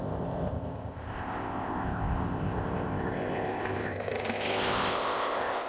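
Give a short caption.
A BMW M6 convertible's engine is revved repeatedly through its quad exhausts, pitch rising and falling.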